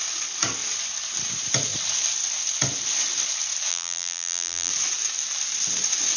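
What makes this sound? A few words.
frying pan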